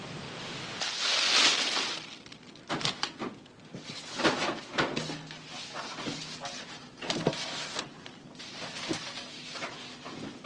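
A short loud hiss about a second in, then gloved hands rubbing and packing dry spice rub onto a large cut of meat in a stainless steel pan: gritty rustling and scraping with occasional knocks against the pan.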